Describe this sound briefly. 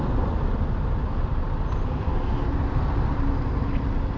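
Honda SH150i scooter's small single-cylinder engine running through city traffic, with road and wind noise.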